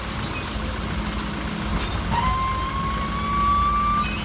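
Rear-loading refuse truck's engine running steadily with a low hum. About two seconds in, a thin high tone rises slightly and holds for about two seconds.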